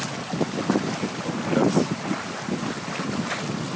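Wind buffeting the microphone over water washing along the hull of a small sailboat under sail, rising in irregular gusts, loudest about a half and one and a half seconds in.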